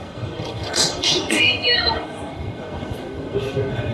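Three sharp camera-shutter clicks about a quarter second apart, over faint voices in the room.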